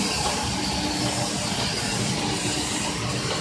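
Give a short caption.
Copper rod production line machinery running: a steady mechanical hum from drive motors and gearboxes under a continuous hiss, with a faint tone that comes and goes.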